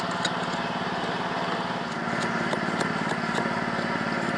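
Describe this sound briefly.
A small engine running steadily with a constant mid-pitched hum.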